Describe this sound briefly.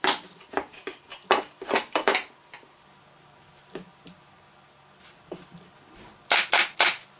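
Plywood parts being handled and fitted together on a workbench: scattered sharp wooden clacks and taps, with a few quick runs of knocks.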